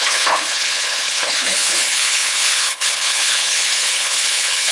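Sliced onions and ginger-garlic paste sizzling in hot oil in an aluminium pot as a wooden spatula stirs them, a steady frying hiss with a scrape of the spatula about half a second in.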